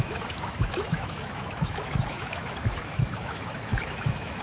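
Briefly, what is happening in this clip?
Water running and lapping.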